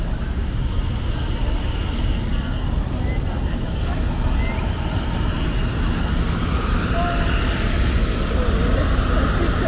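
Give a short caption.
Steady outdoor ambience: passers-by talking, over a low, continuous rumble of road traffic.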